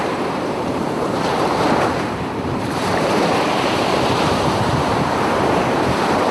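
Ocean waves washing, a steady rush of surf that swells briefly about two seconds in.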